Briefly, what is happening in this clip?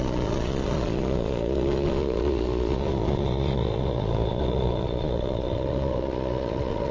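DuroMax 208cc single-cylinder engine on a minibike at full throttle, pulling the bike hard from a standstill in a 0-to-30 mph acceleration run.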